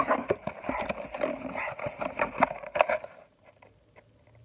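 A cardboard box of basketball cards and its paper-and-plastic packs being torn open by hand, a dense crackle of crinkling and ripping that stops about three and a half seconds in.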